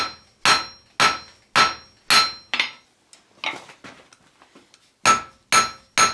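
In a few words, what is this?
hammer on anvil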